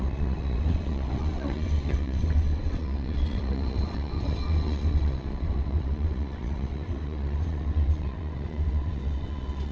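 Sydney Light Rail Alstom Citadis tram rolling slowly past at close range: a steady low rumble with faint, thin, high-pitched squeal tones from the wheels on the rails.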